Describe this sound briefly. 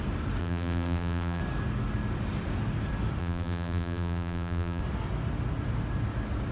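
Steady city street traffic noise: car engines running and vehicles moving on the road, an even rumble with no sudden events.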